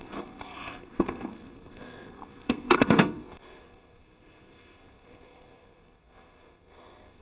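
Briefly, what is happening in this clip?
A wide pan of fish stew, just uncovered, simmering with a steady hiss.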